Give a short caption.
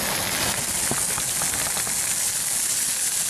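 Burgers sizzling in a frying pan over a wood campfire: a steady hiss with a few small crackles.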